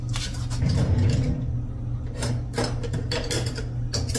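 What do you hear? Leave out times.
Kitchen utensils being handled, with several short sharp clicks and knocks, over a steady low hum.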